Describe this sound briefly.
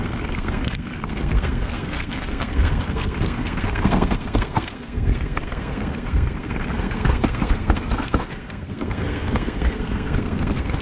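Mountain bike riding fast down a dirt singletrack, with steady tyre noise over the trail and frequent sharp knocks as the bike hits bumps and roots.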